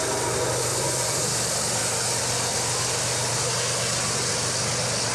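Diesel engine running steadily at a constant pitch and level.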